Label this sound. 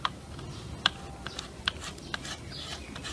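cheese grater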